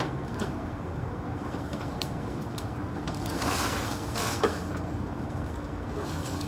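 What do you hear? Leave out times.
Small wood fire crackling: scattered sharp pops over a steady background hiss.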